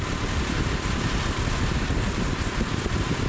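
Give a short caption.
Go-kart engine running on track, heard from a camera mounted on the kart, under a dense, steady rush of noise.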